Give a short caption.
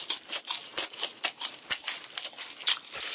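Crispy cheese-powdered fried chicken being torn apart by hand and chewed close to the microphone: dense, irregular crunching and crackling that comes in clusters with brief lulls.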